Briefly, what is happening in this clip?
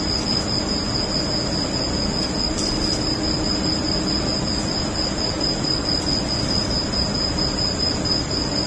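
Insects trilling steadily: a continuous, high-pitched, finely pulsing chorus that does not let up.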